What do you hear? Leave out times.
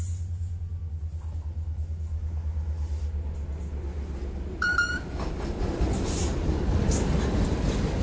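A locomotive-hauled passenger train passing close along the station track.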